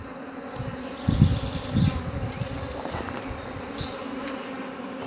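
A mass of honeybees buzzing on and around a comb frame lifted out of an open hive, a steady low hum. A couple of low bumps stand out about one and a half seconds in.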